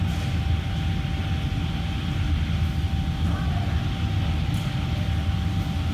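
Steady mechanical drone of kitchen fans and ventilation, a low rumble with a constant thin whine over it.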